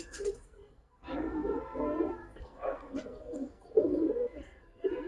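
Domestic pigeons cooing: low, repeated coos following one another about once a second, with more than one bird calling.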